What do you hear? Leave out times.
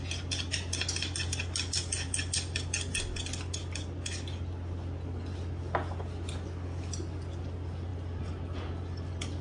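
Cutlery and dishes clinking at a meal table.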